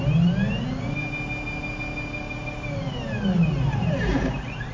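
Stepper motors of a CNC gantry machine whining as the gantry moves its head across the bed. The pitch rises as the move speeds up, holds steady for about two seconds, then falls as it slows. A second short rise and fall comes near the end.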